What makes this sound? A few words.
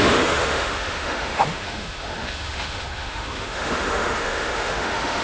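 sea waves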